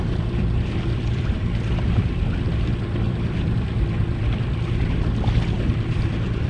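Small boat's motor running steadily, a low hum of constant pitch over an even wash of wind and water noise.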